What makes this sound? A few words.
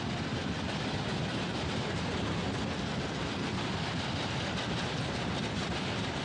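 freight train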